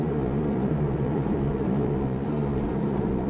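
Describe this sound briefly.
Steady cabin noise of a McDonnell Douglas MD-88 airliner on approach: an even, low rush of its rear-mounted Pratt & Whitney JT8D turbofans and airflow, with a faint steady tone above it.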